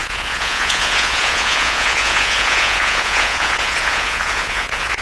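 Congregation applauding faintly: the clapping swells through the middle and dies away near the end.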